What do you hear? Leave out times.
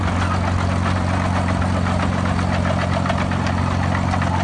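Oliver OC-3 crawler loader's engine running steadily as the crawler drives, with a fast clatter over the engine note.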